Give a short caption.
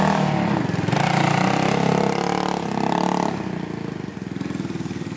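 Kawasaki Bayou ATV's single-cylinder engine running as the quad is ridden around.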